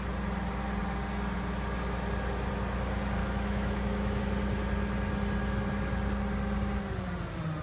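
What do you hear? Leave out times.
Kenworth T600's Detroit Diesel DDEC engine running steadily at a raised speed.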